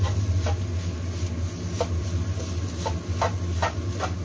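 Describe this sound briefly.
Metal spoon scraping and clicking against a wok as fried rice is stirred and tossed, in irregular knocks, over the steady low hum of an induction cooktop.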